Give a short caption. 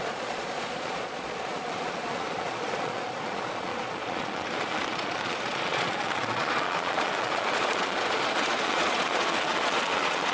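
Water jets spraying and drumming on a car's windshield and body in an automatic car wash, heard from inside the car, over a steady machine hum.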